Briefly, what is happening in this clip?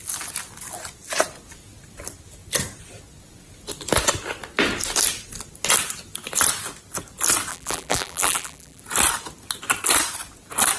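Soft foam clay and slime being squeezed, pulled and pressed by hand, making a quick, irregular run of short sticky clicks and squishes.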